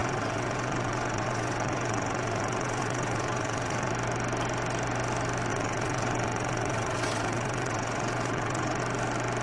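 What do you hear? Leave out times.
16mm film projector running: a steady mechanical whir over a low hum.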